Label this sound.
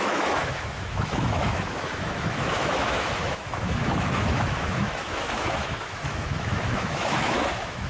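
waves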